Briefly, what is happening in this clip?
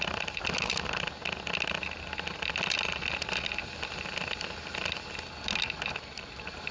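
Polaris four-wheeler riding a rough dirt trail: the engine runs steadily underneath a constant clatter of rattles and sharp knocks as the machine jolts over ruts and stones.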